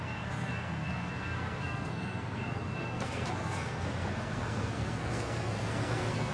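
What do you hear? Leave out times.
Altamont Corridor Express diesel commuter train passing through a grade crossing and moving away: a steady low diesel drone with rolling rumble that slowly eases.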